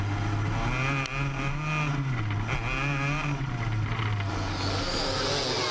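Racing kart engine heard onboard at speed, its note climbing and dropping several times as the driver throttles and lifts through the corners. Near the end it fades into a denser, hissier engine noise.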